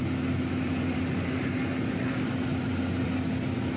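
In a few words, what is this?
locomotive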